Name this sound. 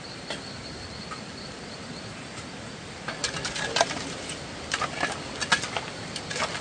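kitchenware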